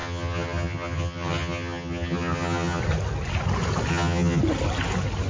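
Canoe paddles stroking and splashing through flowing creek water as canoes pass close by, with a couple of louder paddle knocks and splashes about four seconds in. Faint voices in the background.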